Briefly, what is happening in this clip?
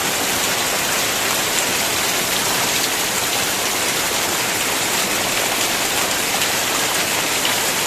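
Heavy rain falling steadily on roofs and dense foliage, with water streaming off the roof eaves.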